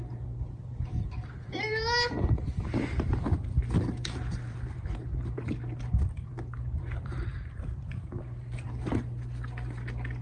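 Crunching in packed snow as feet and paws move about, with a brief wavering high-pitched cry about two seconds in.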